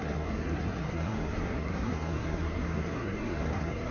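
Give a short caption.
Can-Am Maverick X3 side-by-side's turbocharged three-cylinder engine running at a steady cruise.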